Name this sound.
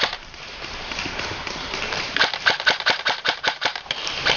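airsoft gun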